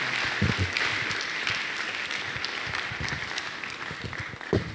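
Congregation applauding, the clapping slowly dying away, with a sharp loud thump near the end.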